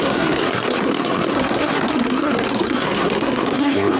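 Two Pro Street drag-racing motorcycles running loud and hard at high revs on the starting line. About four seconds in they launch, and the engine pitch climbs steadily as they accelerate away.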